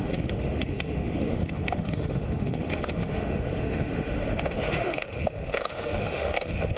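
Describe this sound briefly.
A mountain bike running fast down a dirt downhill trail, heard from the GoPro mounted on it: a steady rush of wind on the camera's microphone and knobby tyre rumble, with constant sharp rattles and knocks as the bike hits bumps.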